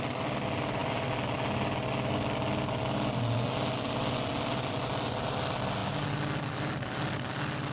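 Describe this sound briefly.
Super modified four-wheel-drive pulling truck's engine running at a steady speed.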